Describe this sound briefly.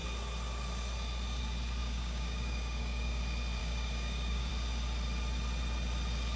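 Kubota V3300 four-cylinder diesel engine of a Multiquip Whisperwatt DCA-40SSKU generator running steadily.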